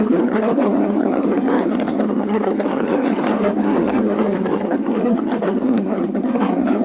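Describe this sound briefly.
Gale-force wind buffeting the microphone of a rifle-mounted thermal scope, a steady rushing noise.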